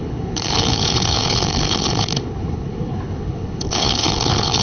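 Sanjoe NBC 500 MIG welder's arc crackling in two bursts of about two seconds each, about a second and a half apart. This is the machine's spot (stitch) weld mode, switching the arc on and off by itself with the trigger held and long weld and pause times set.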